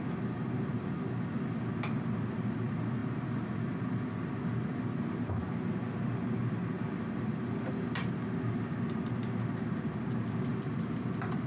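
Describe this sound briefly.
Kitchen range hood extractor fan running steadily.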